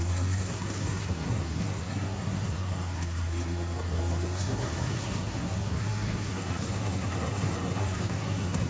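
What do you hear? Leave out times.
Logging truck's diesel engine running, heard from inside the cab as a steady low hum.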